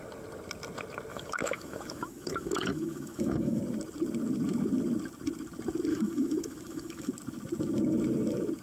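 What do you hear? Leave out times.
Water gurgling and sloshing as picked up by a camera held underwater, in uneven swells.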